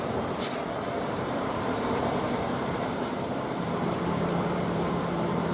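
A MAN concrete mixer truck's diesel engine running as the truck drives past on a street, with a steady rumble and road noise; a steadier, deeper engine note joins in about three and a half seconds in.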